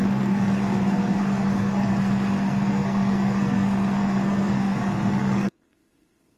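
Countertop blender motor running steadily at high speed with a strong hum, blending a strawberry banana smoothie; it stops suddenly about five and a half seconds in.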